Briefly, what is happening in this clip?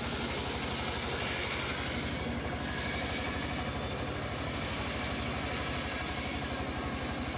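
Engine-driven circular sawmill running steadily with a constant low engine hum as its large blade rips a log lengthwise into boards. The cutting noise changes in pitch and strength as the wood goes through.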